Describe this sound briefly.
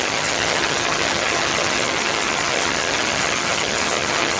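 Steady, unchanging rushing noise that spreads evenly from low to high pitch, with no tones or breaks.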